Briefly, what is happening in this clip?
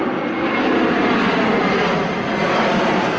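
Airbus A321-200 jet airliner on landing approach passing low overhead.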